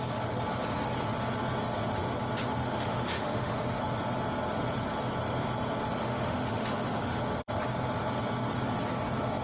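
Steady mechanical hum of a running room appliance, with a few faint clicks about two and a half seconds in; the hum cuts out for an instant near seven and a half seconds in.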